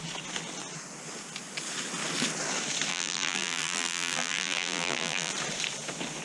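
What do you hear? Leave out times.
Cross-country skis sliding on a groomed snow track, with a few sharp clicks of poles or ski bindings.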